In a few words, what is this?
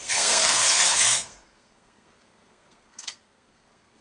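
knitting machine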